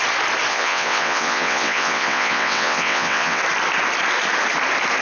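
Audience applauding steadily, a loud, dense clapping.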